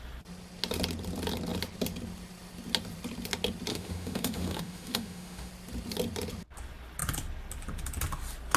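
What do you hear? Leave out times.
Typing on a computer keyboard: faint, irregular keystrokes.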